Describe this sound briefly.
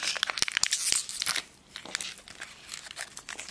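Crinkly wrapper of a chocolate-coated wafer being handled and torn open.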